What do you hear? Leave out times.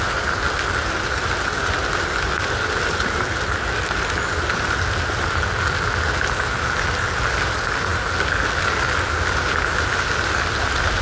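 Light rain falling steadily, an even soft patter.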